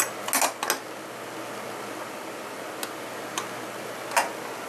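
Light clicks and taps of a Cryorig H7 CPU tower cooler knocking against its mounting hardware as it is set into place on the motherboard. A quick cluster of clicks comes in the first second, then a few single ticks, the loudest about four and a half seconds in.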